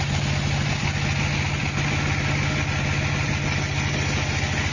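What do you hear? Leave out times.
Band sawmill running with its blade cutting through a large log.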